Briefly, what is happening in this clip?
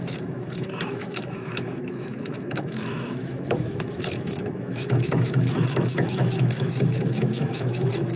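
Hand socket ratchet clicking in a fast, even run as it undoes the bolts on an armoured car's wheel hub, the clicks sped up because the footage plays at double speed.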